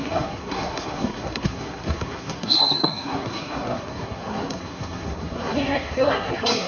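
Hoofbeats of a ridden horse moving over the sand footing of an arena, a run of soft, irregular thuds.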